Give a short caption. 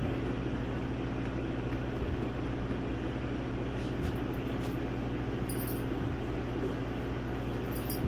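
Laser engraver running as it burns a design into a wooden board: a steady machine hum with fan-like noise, and faint ticks now and then.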